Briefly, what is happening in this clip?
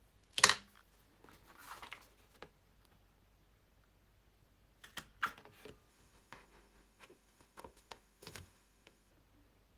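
Scattered clicks and taps of craft tools being handled on a tabletop: a marker pen and a hand-held hole punch.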